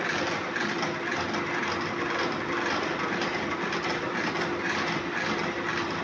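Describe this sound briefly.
Horizontal milling machine running as it mills slots into a gear blank.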